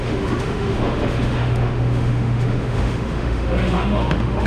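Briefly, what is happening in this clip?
Indistinct talk in a shop, over a steady low hum of room tone.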